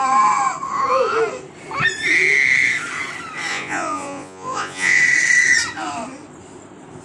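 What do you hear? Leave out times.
A baby making long, high-pitched squeals, about five of them with short quiet gaps between, some wavering up and down in pitch.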